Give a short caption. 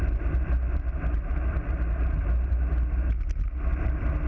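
Wind buffeting a bike-mounted action camera during a fast road-bike descent: a loud, steady low rumble.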